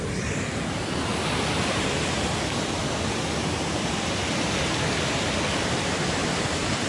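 The high, fast river rushing over the Cascades, a flood-control cascade: a steady wash of white-water noise that swells slightly about a second in.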